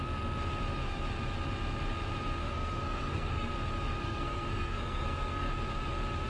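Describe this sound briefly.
RC4WD Desert Runner 1/10 scale RC truck's motor and gears whining at a steady pitch over a low rumble.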